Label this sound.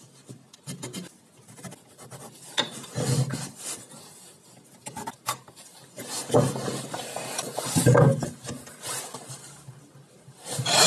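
power drill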